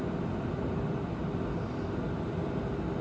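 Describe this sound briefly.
Steady noise inside an airliner cabin in cruise flight, the jet engines and airflow heard from a window seat over the wing.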